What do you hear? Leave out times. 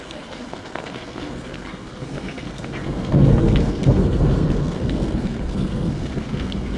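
Steady rain falling.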